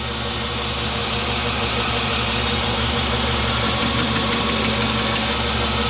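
Belt grinder running, its motor humming steadily under the hiss of a steel knife blade being ground on the sanding belt.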